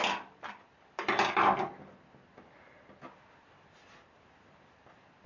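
Metal scissors set down on a wooden tabletop: a sudden clatter about a second in, then faint soft handling of felt pieces.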